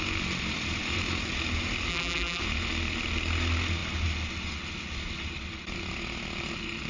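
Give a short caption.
Racing kart engine running hard, recorded from on board the kart.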